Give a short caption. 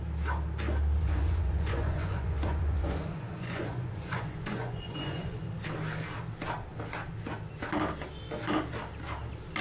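A wooden spatula scrapes and stirs semolina around a non-stick frying pan as it dry-roasts in ghee over medium heat. It makes irregular gritty scrapes and light taps against the pan over a low steady hum.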